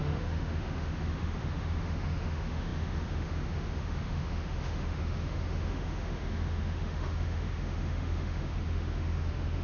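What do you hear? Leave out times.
A vehicle engine running at a steady idle, a constant low drone with a few faint short squeaks over it.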